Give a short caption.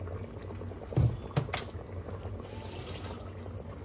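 Chicken curry gravy simmering and bubbling in an Instant Pot's steel inner pot over a steady low hum.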